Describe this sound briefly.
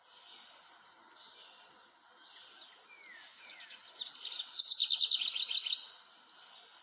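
Birdsong over a steady chirring of insects.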